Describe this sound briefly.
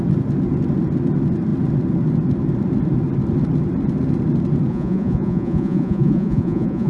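Steady airliner cabin noise heard from a window seat: the low, even rush of the jet engines and the air streaming past the fuselage.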